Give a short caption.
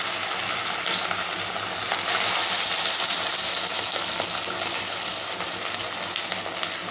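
Chicken pieces coated in cornflour batter deep-frying in hot oil in a metal wok.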